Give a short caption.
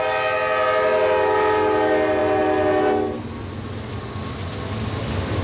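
Norfolk Southern diesel freight locomotive sounding its horn on the approach to a grade crossing.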